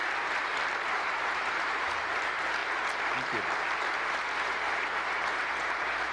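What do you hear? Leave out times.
Large audience applauding, a long standing ovation of dense, steady clapping that holds an even level throughout.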